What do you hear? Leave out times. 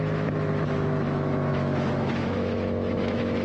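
Yamaha MT-07's parallel-twin engine through a Mivv GP Pro carbon full exhaust system, heard from the moving motorcycle.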